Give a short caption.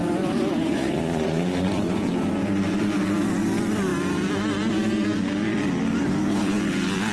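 Several 85cc two-stroke motocross bikes racing, their engines revving up and down as they corner and accelerate, the pitches of the different bikes rising and falling over one another.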